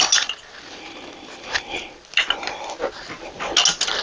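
Floral pick machine clicking as it presses a metal pick onto a bundle of three cut fern stems: a few light metallic clicks, the sharpest near the end.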